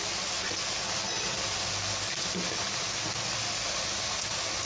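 Vegetable noodles sizzling steadily in a metal pot over a gas flame, with a few faint ticks.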